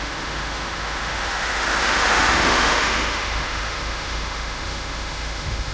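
Motorcycle ridden slowly in traffic: the engine runs under steady wind and road noise on the camera, and the noise swells about two seconds in.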